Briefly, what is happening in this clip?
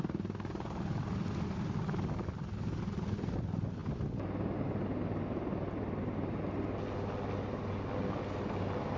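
UH-1Y Venom helicopter's turboshaft engines and rotor running.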